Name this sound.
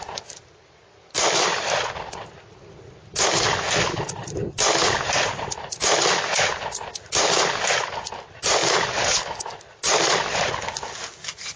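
pistol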